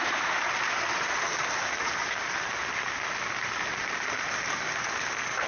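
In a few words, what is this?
rain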